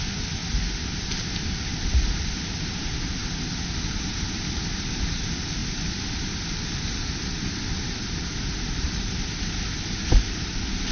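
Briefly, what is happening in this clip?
Steady rushing of a small rocky brook and its cascade, an even hiss throughout.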